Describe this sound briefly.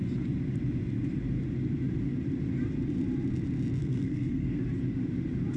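Steady low rumble inside the cabin of a Boeing 737-800 in descent: the CFM56-7B jet engines and the airflow past the fuselage, heard from a window seat.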